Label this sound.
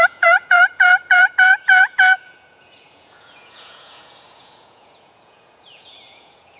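turkey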